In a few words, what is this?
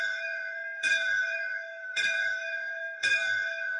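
temple bell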